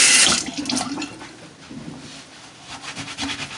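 A sink tap running hard as hands are rinsed of sticky hair product; it shuts off abruptly just under half a second in. After that come faint rustling and a few small ticks.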